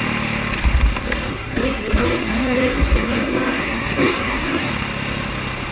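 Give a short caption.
KTM 450 XC-W dirt bike's single-cylinder four-stroke engine running and revving up and down while riding rough singletrack.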